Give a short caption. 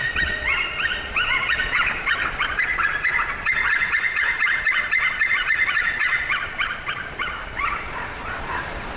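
Two grey-headed woodpeckers singing, their phrases of quick, repeated whistled notes overlapping almost without a break.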